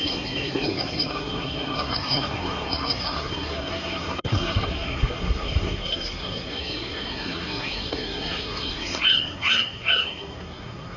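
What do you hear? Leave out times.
Many birds calling together in a dawn chorus, short notes repeated at several pitches over a steady background.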